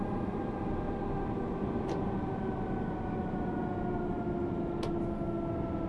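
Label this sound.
electric train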